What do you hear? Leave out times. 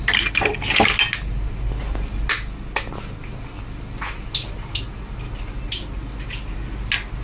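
Eggs being cracked against the rim of a glass mixing bowl: sharp taps and shell cracks.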